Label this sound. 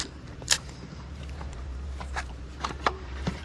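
trolling motor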